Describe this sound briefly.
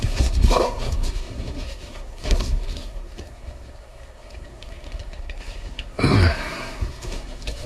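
Plastic drain pipe fittings being handled and fitted together, with a slip nut turned hand-tight: quiet, scattered clicks, scrapes and rubbing.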